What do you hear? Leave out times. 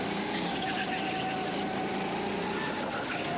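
Go-karts running on a track, their motors rising and falling in pitch as they speed up and slow down through the corners, with several karts heard at once.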